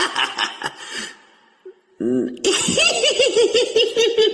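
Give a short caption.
A villain's exaggerated evil laugh, sounding like a little kid, in two bursts.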